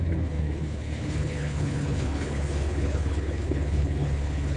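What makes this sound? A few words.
boat engine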